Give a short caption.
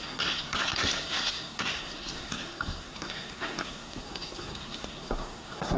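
Cats' paws pattering and clicking on a tile floor as they play and walk about, in scattered light taps.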